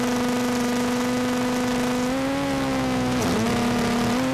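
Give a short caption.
A motor running with a steady, pitched hum.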